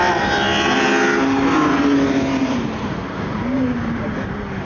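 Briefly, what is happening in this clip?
Engines of sports cars lapping a race circuit, among them a Porsche 997 GT3's flat-six on an X-ost exhaust, heard from trackside.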